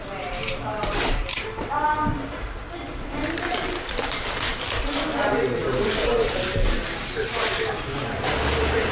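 Hands opening a sealed box of trading cards: plastic wrap crinkling and tearing, with a few sharp taps and clicks of handling.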